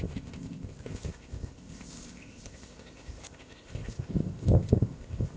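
Whippet panting with its muzzle down in long grass: quick, low puffs of breath, loudest about four and a half seconds in.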